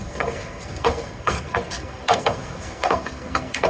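Wooden spoon stirring sauce in a metal pot, knocking against the pot in a string of light, irregular clicks, roughly two or three a second.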